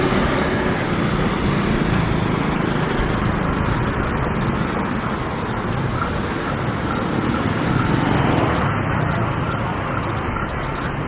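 Steady street traffic noise: a low rumble of vehicles passing, swelling slightly about seven and a half seconds in.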